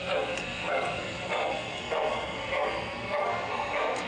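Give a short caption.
Model steam locomotive's sound system chuffing in a steady rhythm.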